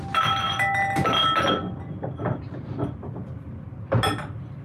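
Glass wine glasses clinking together as they are handled and set down: a few ringing chinks in the first two seconds, then a single knock about four seconds in.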